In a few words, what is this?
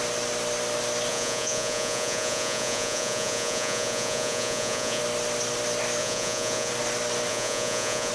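aquarium pump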